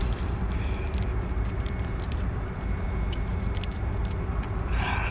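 A cooked prawn's shell being cracked and peeled off by hand, with small scattered clicks and crackles, over a steady low rumble.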